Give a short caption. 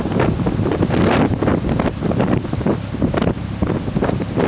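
Wind buffeting the microphone in irregular gusts, over the steady low drone of the schooner's engine as it motors under bare poles.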